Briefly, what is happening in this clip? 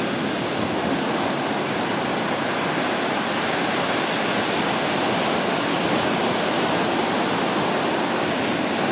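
Ocean surf breaking and washing up a sandy beach: a steady wash of waves, with no single crash standing out.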